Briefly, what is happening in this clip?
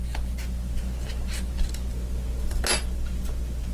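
A paper quilling strip being handled and wrapped around a plastic glue bottle: light rustles and small taps and clicks.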